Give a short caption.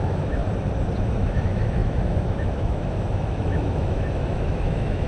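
Steady low rumble of wind on the microphone.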